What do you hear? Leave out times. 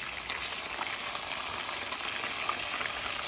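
Whitefish pieces deep-frying in hot oil in a deep pot.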